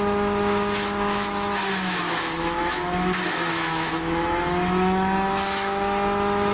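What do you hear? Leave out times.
Electric grass chopper, driven by a 1 HP electric motor through a belt, running at full speed with a steady high whine. A listener could mistake it for a grinder. Elephant grass is being fed in and chopped.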